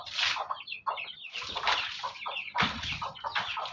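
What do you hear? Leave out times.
Chickens clucking in a rapid run of short calls. Several splashes as water is thrown by hand from a metal bowl onto an earth floor.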